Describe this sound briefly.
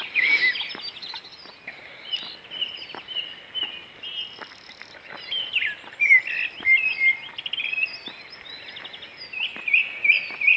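Several songbirds singing at once, a mix of overlapping trills, warbles and short repeated notes.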